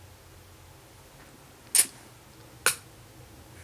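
Two sharp clicks a little under a second apart, then a fainter one near the end, as makeup items are handled and set down while the eyeshadow brush is swapped for a mascara tube; low room tone otherwise.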